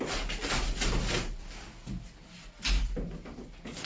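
Irregular scraping and knocking as a lintel is handled and lifted onto the top of a concrete block wall, with a heavier thud about three seconds in.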